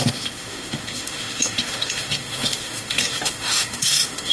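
Metal CVT clutch parts clinking and knocking on a workbench as the clutch is taken apart by hand: a few separate clanks, the loudest near the end.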